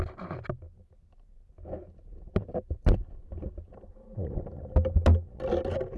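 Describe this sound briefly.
Muffled underwater sound from a camera held under water while spearfishing: scattered sharp clicks and knocks, with bursts of rushing water noise.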